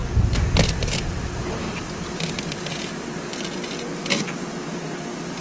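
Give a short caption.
Fillet knife working along a snakehead's body on a fish-cleaning table: scattered small clicks and scrapes.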